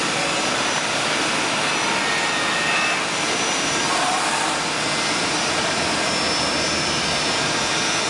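DMU 70 eVolution five-axis machining centre running as its swivel rotary table tilts up to vertical: a steady whirring machine noise with a few faint, changing whines.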